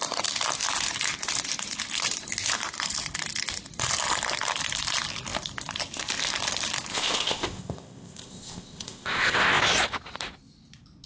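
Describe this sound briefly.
Crinkly twist wrapper of a Ferrero Raffaello candy being untwisted and peeled off by hand.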